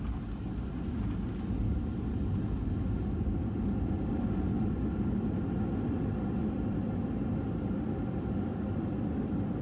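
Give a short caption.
Cabin sound of a Boeing 737-800 with CFM56-7B engines landing, heard from a window seat by the engine: a steady engine and airflow rush with a high engine whine that falls in pitch.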